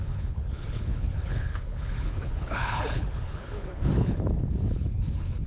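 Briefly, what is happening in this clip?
Steady wind rumble buffeting the microphone out on open water, with sea washing along the side of the boat's hull. Indistinct voices call out now and then.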